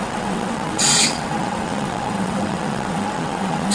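Small hobby servo motor pulling a thread to bend a fork: a quiet, steady low hum that grows louder about halfway through, with two short hissy bursts, about a second in and again at the end.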